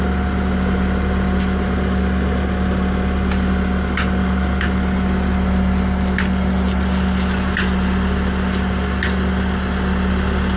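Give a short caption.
Concrete mixer truck's diesel engine running steadily with a constant low drone.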